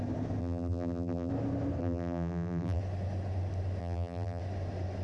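Bus engine and road noise heard from inside the cabin, a steady low drone. About two and a half seconds in there is a click and the drone settles to a lower pitch.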